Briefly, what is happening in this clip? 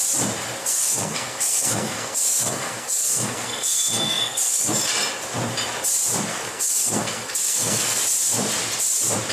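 Six-track T-shirt plastic bag making machine with automatic punching, running in steady production.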